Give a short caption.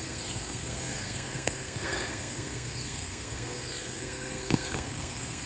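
Forest wildlife.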